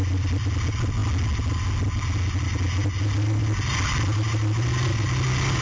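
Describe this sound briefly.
Car driving, heard from a camera mounted under the body beside the front wheel: low running and road noise.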